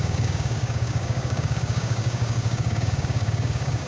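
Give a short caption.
A motorcycle engine running steadily while riding, with a continuous hiss of tyres through shallow floodwater.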